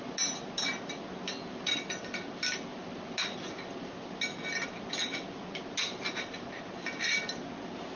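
Metal parts of a Daisy 1903 Springfield replica drill rifle clinking and clicking as the receiver is worked apart by hand: an irregular string of sharp metallic clicks, a few ringing briefly.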